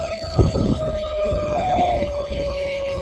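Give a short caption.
Fire engine's mechanical siren winding down.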